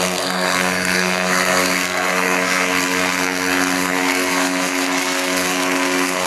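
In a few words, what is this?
blimp engine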